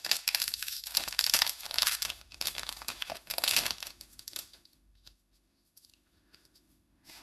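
Foil wrapper of a Magic: The Gathering collector booster pack being torn open and crinkled by hand, a dense crackling that stops about four and a half seconds in.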